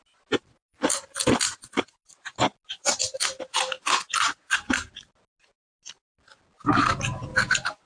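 Crisp fuchka (panipuri) shells cracking and crunching as they are broken open and eaten: a run of sharp, irregular crackles for a few seconds, a pause, then a denser burst of crunching about seven seconds in.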